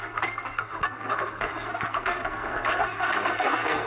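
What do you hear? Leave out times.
Wagons of a slow steam-hauled coal train rolling past, wheels clicking over rail joints amid irregular rattling and clanking.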